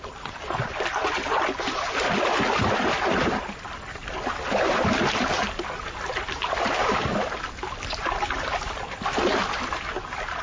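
Water splashing and sloshing as crocodiles thrash and roll in the feeding roll, tearing pieces from a carcass. It comes in irregular surges, the biggest about five seconds in.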